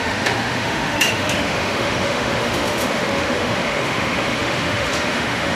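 Knife and fork clicking lightly against a plate a few times while cutting cooked steak into small pieces, the sharpest click a little over half a second in, over a steady room hum.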